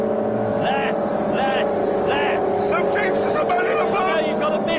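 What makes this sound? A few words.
hovercraft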